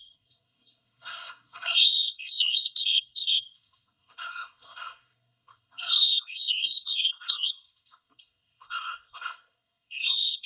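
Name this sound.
magpie-robin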